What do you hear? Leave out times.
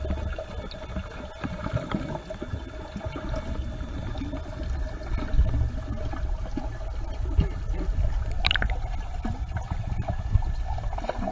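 Water sloshing and gurgling around a submerged camera, with a low rumble and a few sharp clicks.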